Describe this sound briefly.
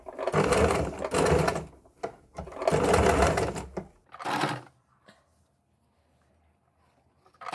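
Electric sewing machine stitching in stop-and-start runs.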